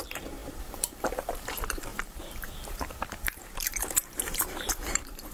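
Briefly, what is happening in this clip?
Close-miked biting into and chewing of boiled sausages: wet squishing and many short, sharp mouth clicks.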